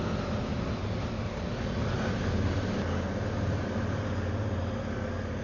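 Honda Africa Twin's parallel-twin engine running at low speed in town riding, a steady low hum with road and wind noise over it; the low engine note grows louder about two and a half seconds in.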